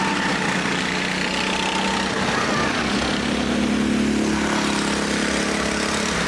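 Small go-kart engines running out on the circuit as karts race past: a steady, loud engine drone, with one engine note growing stronger in the middle.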